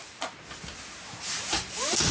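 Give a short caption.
A jackknife sofa in a motorhome is folded down flat into a bed. Its hinged frame and cushions give a series of clunks and knocks.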